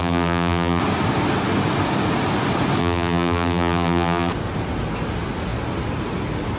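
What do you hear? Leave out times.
Waterfall rushing as a steady hiss of falling water.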